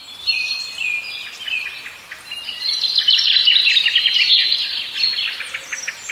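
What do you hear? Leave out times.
Songbirds singing in a forest.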